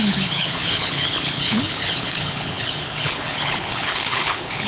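A baby macaque giving two short, soft squeaks in the first two seconds, then a couple of small clicks, over a steady background hiss with faint high chirps.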